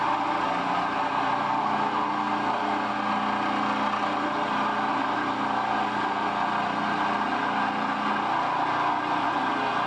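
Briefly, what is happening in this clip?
Ransome 1000 lb welding positioner's electric gear drive running steadily, with a whirring hum, as it tilts its table.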